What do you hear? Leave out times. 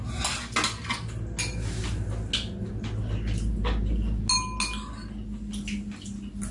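Metal spoons and chopsticks clicking and clinking against ceramic bowls during a meal, many small strikes throughout.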